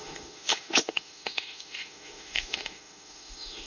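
A few sharp clicks and taps from handling fishing tackle while unhooking a small snakehead from a soft-frog lure, the two loudest about a second in, over a steady high hiss.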